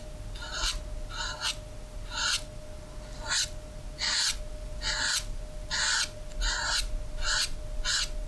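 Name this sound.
marker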